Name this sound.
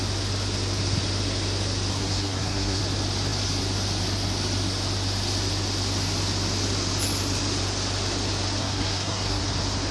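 street noise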